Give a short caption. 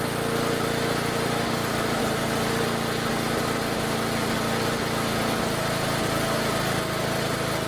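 Briggs & Stratton 3.5 hp Classic single-cylinder engine on a push mower, just caught from a pull start.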